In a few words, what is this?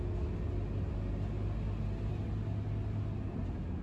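bus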